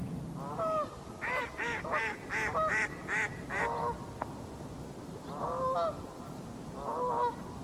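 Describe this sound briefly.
Geese honking.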